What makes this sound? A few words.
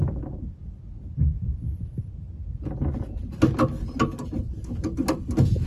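wire stripping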